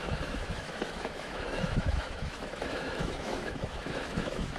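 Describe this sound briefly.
Mountain bike riding over a rough dirt forest track, heard from a camera mounted on the bike: a continuous rumble of tyres on dirt with frequent knocks and rattles as the bike goes over bumps.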